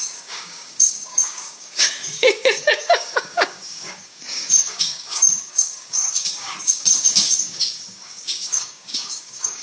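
Rottweiler whining and grumbling: a quick run of about six short pitched calls about two seconds in. Soft rustling and scattered clicks fill the rest.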